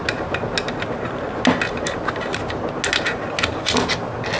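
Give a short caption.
Small, sharp, irregular clicks and taps of a quick-release plate being handled and slid into the DJI RS 3 Mini gimbal's base-plate clamp.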